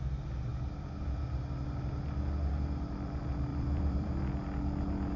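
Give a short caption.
Low, steady rumbling drone with several held humming tones, slowly growing louder.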